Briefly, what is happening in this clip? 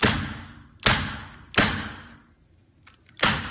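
Electric staple tacker firing about ten sharp shots at irregular intervals, each with a short ringing decay, as staples are driven between the carpet fibres to fasten the folded-under carpet edge at the transition to the hardwood floor.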